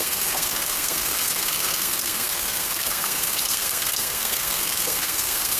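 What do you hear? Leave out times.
Steady rain: an even hiss with many scattered drops striking close by, as water drips from a roof edge.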